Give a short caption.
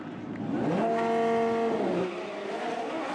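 Twin-turbo Audi R8 V10 on a drag run at full throttle: the engine note climbs in pitch, holds, dips and climbs again as it pulls through the gears.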